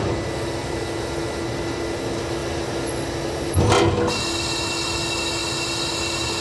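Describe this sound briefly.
Citizen Cincom B16E Swiss-type sliding-headstock automatic lathe running, cutting a brass workpiece: a steady machine hum under several high spindle and cutting whines. The sound changes abruptly a few times with a click as it moves between operations: threading, screw machining and cut-off.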